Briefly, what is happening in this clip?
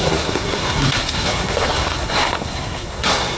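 Scattered light clicks and taps of things being handled.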